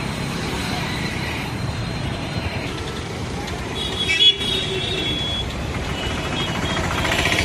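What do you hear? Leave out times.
Town-street traffic: motorcycles and cars passing, with a few short vehicle horn toots.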